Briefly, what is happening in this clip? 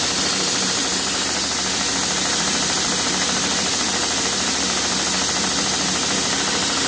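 Angle grinder running steadily on steel.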